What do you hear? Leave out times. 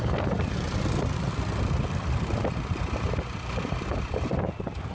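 Ride aboard a motorcycle-and-sidecar tricycle: the engine runs steadily under a heavy low rumble of wind on the microphone, with frequent short knocks and pops.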